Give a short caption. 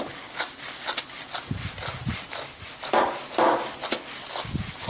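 Slicker brush raking through a Ragdoll cat's long coat.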